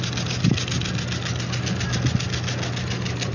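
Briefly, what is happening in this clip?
A steady low mechanical hum with a fast, even ticking, like a small machine running.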